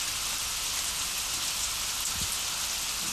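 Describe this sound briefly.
Steady hiss of rain, with a few soft low thumps.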